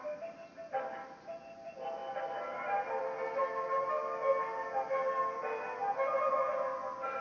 Kitamatsudo, Matsudo, Chiba Prefecture, Japan - 5pm Tannoy announcement
Zoom H2 Digital recorder
5pm announcement from the local city office instructing children to finish play and head home.